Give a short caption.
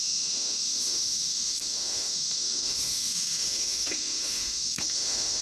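Steady high-pitched chorus of insects.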